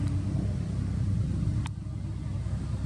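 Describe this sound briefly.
Steady low rumble of a motor vehicle engine running.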